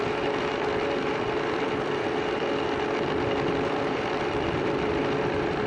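Holtzapffel ornamental turning lathe running, its belt-driven universal cutting frame spinning against a wooden workpiece: a steady mechanical whir with a steady hum.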